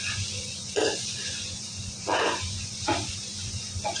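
Vegetables frying in a pan with a steady sizzling hiss, the tempering for poha cooking until the raw smell is gone. A utensil knocks against the pan once about a second in and scrapes briefly a little past the middle.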